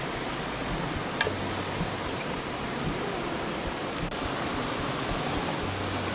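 River water rushing steadily, with a couple of short clicks about one and four seconds in.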